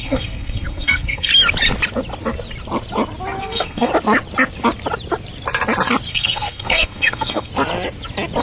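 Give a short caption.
Flock of desi chickens clucking with scattered short calls while foraging at close range, ducks feeding among them.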